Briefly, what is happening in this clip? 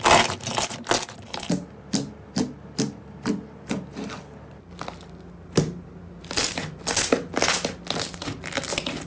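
Hands squishing, pressing and poking slime, giving a fast run of wet clicks, pops and squelches.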